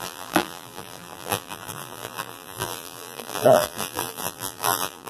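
Clear plastic bag crinkling and rustling in short, scattered bursts as it is handled and pulled open.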